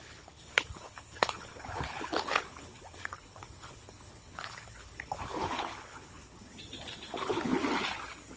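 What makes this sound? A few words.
wading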